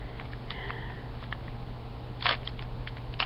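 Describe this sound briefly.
A plastic Rubik's cube being turned by hand, giving scattered soft clicks and clacks as its layers snap round.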